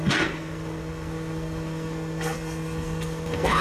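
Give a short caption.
Steady low hum of the car-transporter truck's running machinery, with a few sharp knocks, heard from inside a car in the trailer.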